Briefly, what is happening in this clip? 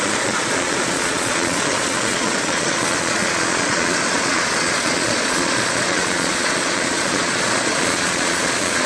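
Waterfall rushing steadily into a rocky pool.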